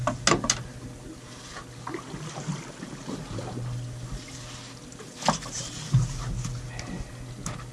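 Steady low hum of the fishing boat's engine, with a few sharp knocks and clatters from handling in the cockpit.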